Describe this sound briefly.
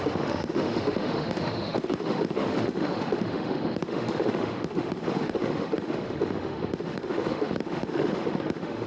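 Fireworks display: a rapid, unbroken run of bursting shells and crackling reports.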